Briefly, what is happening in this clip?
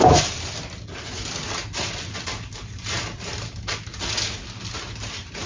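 A boxed pair of shoes being unpacked by hand.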